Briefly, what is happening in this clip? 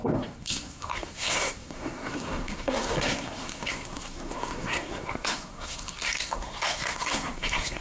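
Close-miked chewing and biting, with irregular crunches and wet mouth clicks, as a person eats crunchy spicy cabbage kimchi with rice and Spam.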